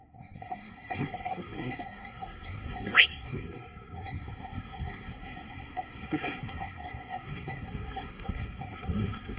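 Flock of sheep moving about a dirt pen: uneven shuffling and soft knocks from the animals, under a faint steady ringing tone. A sharp, short rising squeak sounds about two and a half seconds in.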